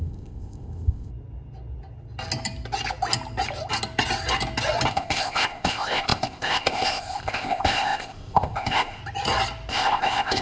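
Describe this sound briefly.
Metal spoon stirring a milky mixture in a stainless steel saucepan, scraping and clinking against the bottom and sides in quick strokes.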